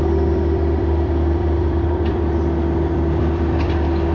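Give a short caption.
Rock hammer pounding on hard rock, a steady rattling clatter over an engine running at a constant, steady pitch.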